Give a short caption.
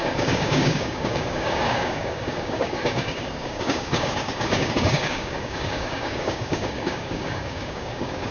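Indian passenger train coaches running at speed, steel wheels clattering over rail joints in uneven clacks under a steady rushing noise.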